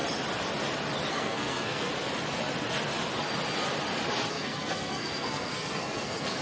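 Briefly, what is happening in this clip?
Outboard engines of a speedboat running steadily as it passes at low speed, mixed with water wash and wind.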